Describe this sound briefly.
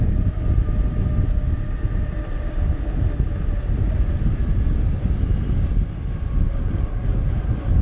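Wind buffeting the microphone and tyre hiss from a mountain bike coasting fast downhill on a wet asphalt road, a loud, steady, gusting rush.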